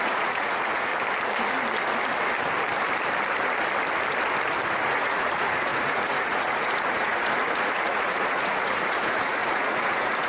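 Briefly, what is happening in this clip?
Large audience applauding steadily, a continuous even clapping without a break.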